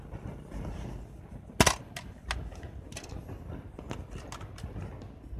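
Clicks and handling sounds from a Canon EOS 5 35 mm film camera as its back is opened and the film cartridge handled. One sharp double click about two seconds in is the loudest, followed by lighter scattered clicks.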